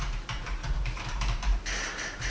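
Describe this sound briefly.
Typing on a computer keyboard: quick, irregular key clicks over a low steady hum.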